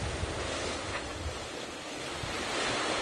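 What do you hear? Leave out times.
Wind buffeting the microphone over the rush of sea water around a sailboat under way.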